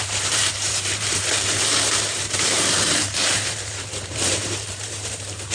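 Tissue paper being unwrapped and handled, rustling and crinkling in irregular bursts, loudest about two and a half seconds in.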